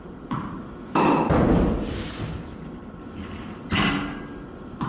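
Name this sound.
tennis racket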